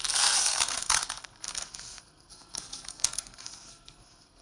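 A 2x2 gauze sponge packet being peeled open and spread out by gloved hands: dense crinkling and crackling for about two seconds, then fainter rustles and a few light ticks.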